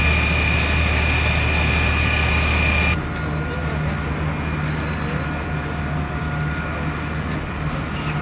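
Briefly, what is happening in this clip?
Engines running steadily.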